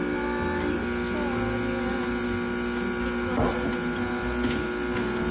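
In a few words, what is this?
espresso machine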